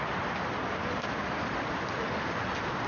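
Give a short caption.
Steady outdoor background noise: a distant traffic hum, with a few faint, scattered clicks.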